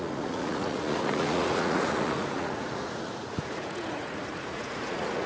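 Surf washing over a rock platform, swelling to its loudest about one and a half seconds in and then easing off, with a single sharp click near the middle.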